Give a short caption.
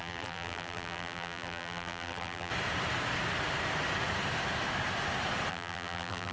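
KiHa 183 diesel multiple unit running slowly past at close range, its underfloor diesel engines giving a steady low drone.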